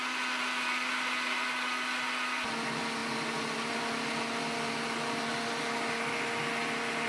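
Countertop jug blender running steadily at full power, pureeing chunks of tomato, fresh pepper and onion into a smooth liquid. Its motor pitch drops slightly about two and a half seconds in.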